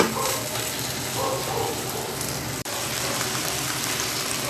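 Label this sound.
sizzling food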